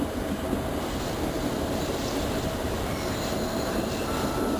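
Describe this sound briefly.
Passenger train running at speed, heard from an open window of the moving car: a steady rumble and rattle of wheels on rail.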